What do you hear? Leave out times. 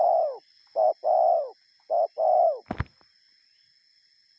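Spotted dove cooing at close range.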